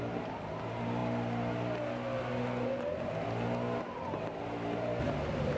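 Traffic on a rain-wet city street: steady engine hum and tyre hiss on the wet road. Over it a distant siren wails slowly up and down, rising and falling twice.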